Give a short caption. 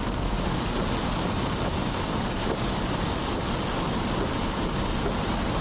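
Heavy rain pelting a moving car's windshield and roof, mixed with tyre hiss on the wet road, heard from inside the cabin as a steady, loud wash of noise.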